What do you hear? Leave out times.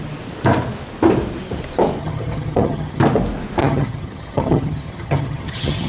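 Footsteps.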